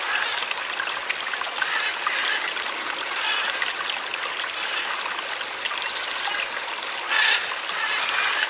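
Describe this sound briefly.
Water steadily trickling and splashing at the bottom of a hand-dug well.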